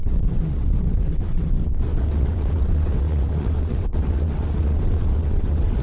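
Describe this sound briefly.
Engines of a military riverine boat running at high speed.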